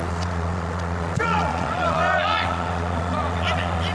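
A rugby ball kicked once with a sharp thud about one and a half seconds in, followed by shouting on the pitch.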